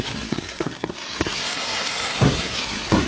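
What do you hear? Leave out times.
A 100-shot compound fireworks cake firing in quick succession.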